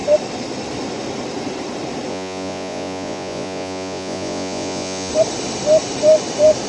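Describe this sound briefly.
White-eared brown dove calling.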